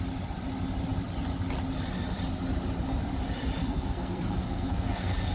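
2012 Ford F-250's 6.2-litre gasoline V8 idling steadily, an even low hum.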